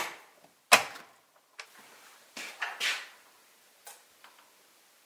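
Door handle and latch clicking sharply twice, about a second apart, followed by a few fainter knocks and rustles.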